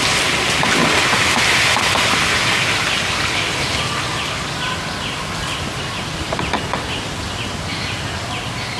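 Outdoor ambience: a steady hiss with a few sharp clicks, a cluster of them past the middle. From about halfway on, a short chirping call repeats about twice a second.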